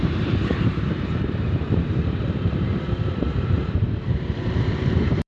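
Riding pillion on a moving two-wheeler: heavy wind buffeting the microphone over engine and road noise. It cuts off suddenly near the end.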